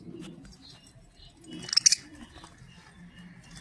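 Young budgerigars in a cage: one short, high chirp about halfway through, with faint scattered ticks and rustling from the birds shifting about.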